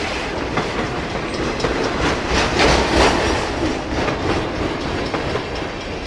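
A train rolling on rails, a steady rumble with the wheels clacking over the rail joints. A few louder knocks come about two and a half seconds in and again near the end.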